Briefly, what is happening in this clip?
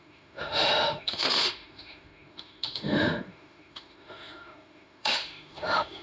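Short breathy noises from a person.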